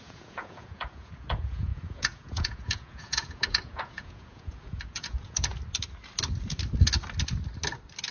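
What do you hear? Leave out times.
Ratchet tie-down strap being cranked tight.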